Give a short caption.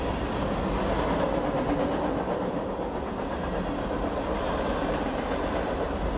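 A Nathan K5LA five-chime air horn on a CSX GE AC44CW freight locomotive sounds a long blast.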